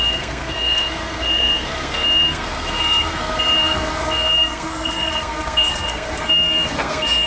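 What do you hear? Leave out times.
Heavy military truck backing up.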